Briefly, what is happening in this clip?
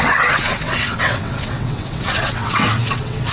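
Two boxer dogs playing rough: heavy panting in irregular bursts, with occasional whines and short barks.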